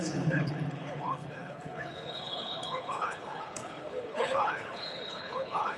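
Wrestling shoes squeaking on the mat in short chirps, in scattered clusters as the heavyweights push and shift their feet. A high steady tone sounds twice, in the middle and near the end.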